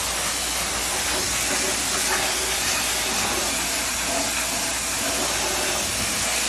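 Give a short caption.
High-pressure water jet from an electric pressure washer's 0° pinpoint nozzle, blasting mud off truck tires and wheels: a loud, steady hiss of spray.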